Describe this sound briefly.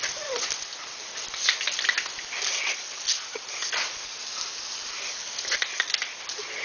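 Welsh Terrier vocalizing excitedly in short calls while it snaps at the spray from a garden hose, with water spattering on the concrete pool deck.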